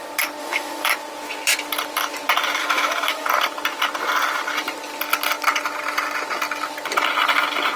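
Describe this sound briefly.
Metal clicks and clinks as M8 steel bolts are turned in with a T-handle hex key and aluminium mount parts are handled and set together. The sharp ticks come irregularly.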